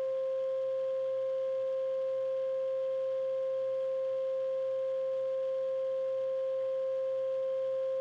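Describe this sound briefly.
A steady 528 Hz tone: one unchanging pitch with a fainter octave above it, held without a break or any fade.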